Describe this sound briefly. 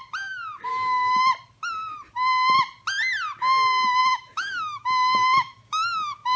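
A dog's squeaky plush toy squeaking over and over in a steady rhythm.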